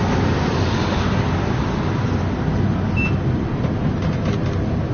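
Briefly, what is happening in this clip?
Vienna city tram running along its rails, heard from inside the car: a steady rumble of wheels and motor.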